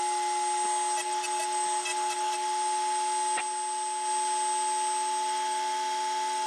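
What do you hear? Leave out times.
Table-mounted router running at full speed with a steady high whine.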